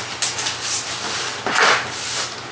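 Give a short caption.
Cardboard shipping box being opened by hand.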